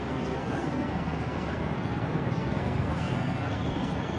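Steady low rumble of outdoor city background noise, with a few faint short chirps.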